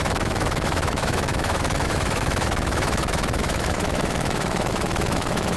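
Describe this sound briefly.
Helicopter's rotors and engine running steadily.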